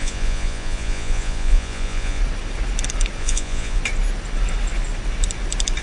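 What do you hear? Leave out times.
Wind rushing over an action camera's microphone during a bicycle ride, with a steady road-noise hiss.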